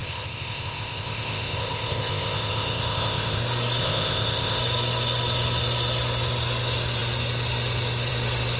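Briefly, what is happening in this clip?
Shallow well pump's electric motor running with a steady hum under a rushing hiss.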